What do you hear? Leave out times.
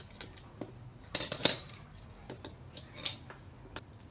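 Small steel hand tools and engine parts clicking and clinking irregularly while a 26cc two-stroke weed eater engine is unbolted and taken apart by hand.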